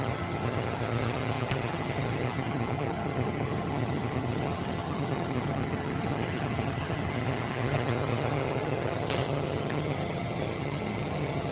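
Steady low hum with an even hiss over it, and a faint click about one and a half seconds in and another about seven and a half seconds in.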